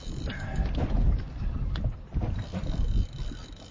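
Wind rumbling on the microphone and water slapping against a small aluminium boat's hull, in uneven low surges.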